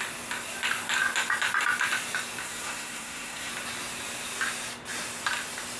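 Aerosol spray-paint can hissing steadily as paint is sprayed in sweeping passes, with a quick run of clicks about half a second in and a brief break in the spray about four and a half seconds in.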